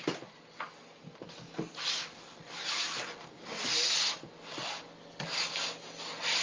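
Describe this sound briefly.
Air hockey pucks and mallets being hit about on the table, irregular clacks and knocks of hard plastic, with pucks striking the pile of plastic toys blocking the goal. A steady low hum runs underneath.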